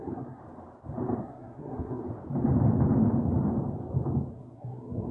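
Thunder rumbling in long rolls, swelling about a second in and loudest around three seconds in, then fading away toward the end.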